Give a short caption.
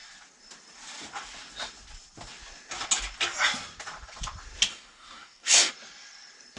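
Handling noises as a tall portable party speaker is carried across gravel and set down in the back of a van: footsteps, scuffs and knocks.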